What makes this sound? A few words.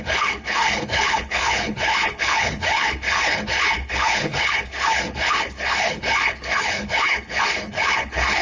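hacksaw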